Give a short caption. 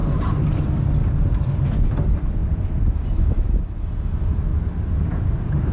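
Heavy diesel engines of dump trucks and an excavator running amid street traffic.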